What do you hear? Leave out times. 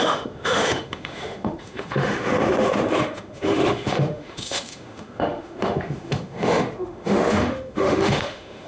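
Small hand plane taking shavings off a beech board in a series of short, quick strokes, each a brief dry hiss of the blade cutting wood.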